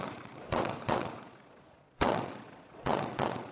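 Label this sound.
pistol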